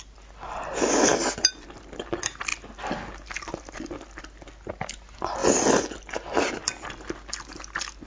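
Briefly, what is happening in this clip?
Close-miked mukbang eating: a person chewing and biting soft, saucy food taken up with chopsticks, wet mouth sounds throughout.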